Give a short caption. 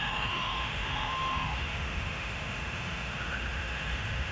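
Freight train passing at a distance.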